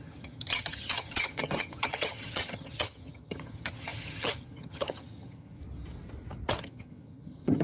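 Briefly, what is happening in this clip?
Aluminium telescopic ladder (Acrohome 2.6 m) being handled and extended, giving a string of sharp clicks and clacks as its sections slide and lock.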